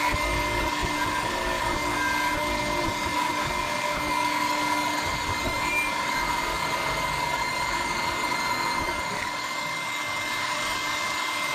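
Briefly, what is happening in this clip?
Small CNC milling machine running: a steady high spindle whine with several held tones as a small end mill cuts plastic.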